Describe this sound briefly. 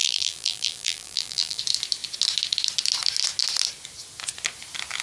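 Fast, dense rattling of small hard objects in two long spells, with sparser clicks in between and after. Just before it come a short sip through a water bottle's straw and a sharp click.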